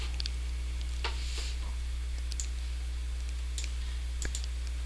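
A few faint, scattered computer mouse clicks over a steady low electrical hum.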